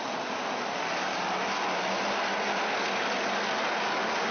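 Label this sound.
race cars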